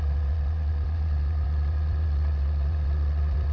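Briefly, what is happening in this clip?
BMW G 650 GS single-cylinder motorcycle engine running under way, pulling steadily.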